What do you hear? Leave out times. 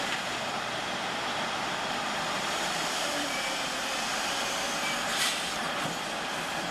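Cat 5130 mining excavator's V8 diesel running hard under load as it digs and swings, with a steady wavering hydraulic whine. A few sharp knocks come through at intervals.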